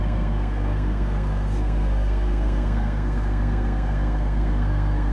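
LNER Azuma train moving slowly along the platform, a steady low hum and rumble with no change in loudness.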